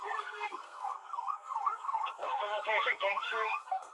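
Police car siren in a fast yelp, its pitch rising and falling about three times a second, cutting off near the end.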